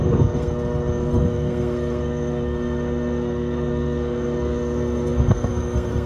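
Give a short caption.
Ship's hydraulic deck crane and winch running under load as a heavy lander is lowered over the side: a steady humming drone made of several tones.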